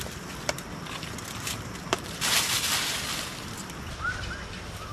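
A couple of sharp clicks and a short rustle from things being handled. From about three-quarters of the way in, a bird gives a series of short chirping calls.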